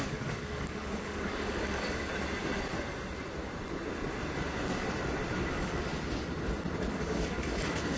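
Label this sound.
passenger train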